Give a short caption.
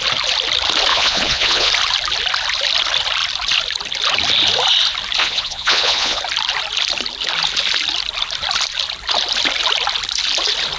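Paddle strokes splashing and water rushing along a paddled river boat, with a few dull knocks.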